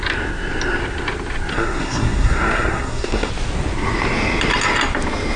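Light metallic clicks and scrapes of a motorcycle handlebar clamp being set over the bars and its bolts turned in by hand, with clusters of clicks near the start and again about four and a half seconds in.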